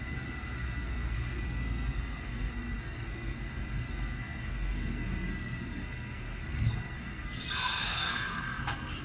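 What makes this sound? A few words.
diesel locomotive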